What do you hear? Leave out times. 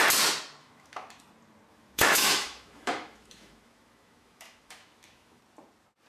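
Brad nailer shooting brad nails into the glued corners of a pine picture frame.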